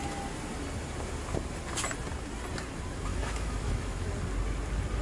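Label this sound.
floodwater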